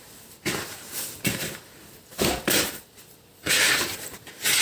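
A series of short rustles and scrapes from a plastic mixing bowl being handled and tipped over on a countertop as risen yeast dough is turned out of it.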